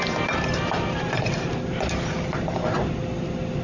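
Long wooden spoon stirring and scraping partly melted sugar around a stainless steel saucepan, with a few irregular clicks as it knocks the pan, while the sugar cooks down to caramel.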